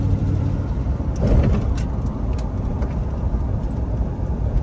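In-cabin sound of a hot rod on the move: the low rumble of its Ramjet 350 small-block V8 under way, with road and tyre noise. There is a brief louder rumble about one and a half seconds in.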